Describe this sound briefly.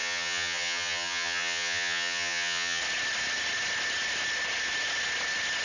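A DCK KPB22C corded electric impact wrench hammering without a break on a bolt tightened to about 900 Nm, with a steady high whine over the hammering.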